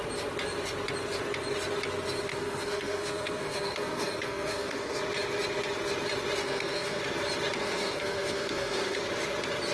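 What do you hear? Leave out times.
Portable bucket milking machine running.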